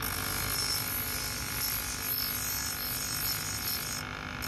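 Bench grinder running with a steel knife blade pressed against the wheel: a steady motor hum under the high hiss of grinding steel. The grinding hiss drops out for a moment near the end as the blade comes off the wheel, then resumes.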